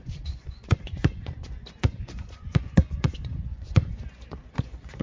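Basketball being dribbled on an outdoor hard court: sharp bounces repeating at an uneven pace.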